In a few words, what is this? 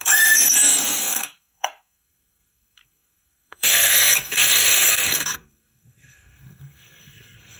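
power drill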